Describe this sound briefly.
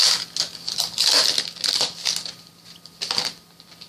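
Foil trading-card booster pack being torn open.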